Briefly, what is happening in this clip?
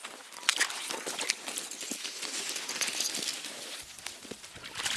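Crunching and crackling of snow and slushy ice, with many scattered sharp clicks.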